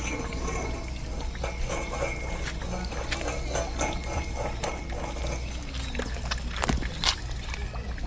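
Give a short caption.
Water trickling steadily.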